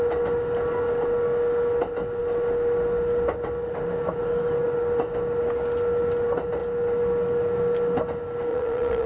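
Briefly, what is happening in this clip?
Kintetsu 8600 series electric train running.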